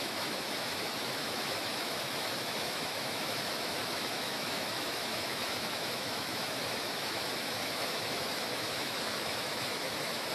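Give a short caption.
Waterfall: white water crashing steadily over rocks and tree roots in a constant, loud rush.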